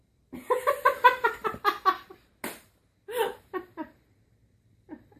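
A person laughing: a quick run of high-pitched giggles starting about half a second in, then a few shorter laughs a little later.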